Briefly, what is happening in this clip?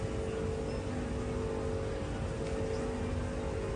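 Machinery running steadily: a loud low rumble with a constant hum.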